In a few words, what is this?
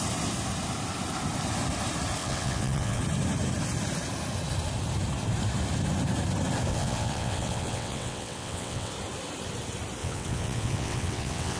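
sea waves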